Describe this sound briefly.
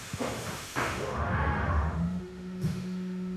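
Haas UMC-750 five-axis CNC mill at work.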